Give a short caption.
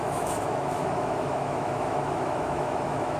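Steady mechanical drone with a low hum beneath it, even and unchanging, with a few faint ticks.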